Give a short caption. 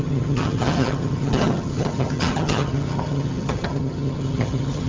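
Food-truck kitchen handling: a metal fry basket clinking and clattering as fries are shaken out at the fry station, and paper crinkling as an order is wrapped, over a steady low machine hum.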